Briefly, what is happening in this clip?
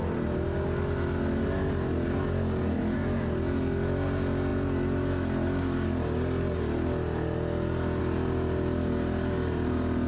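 Can-Am ATV engine running hard through mud, its pitch rising and falling as the throttle is worked.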